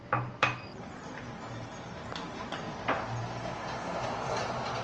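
A small metal spoon stirring cornflour-and-flour batter in a glass bowl: two sharp clinks against the glass in the first second, then scattered taps and steady scraping as the water is mixed into a paste.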